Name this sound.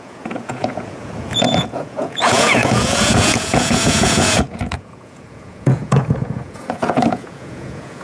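power drill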